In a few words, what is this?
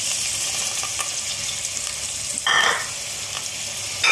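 frying onions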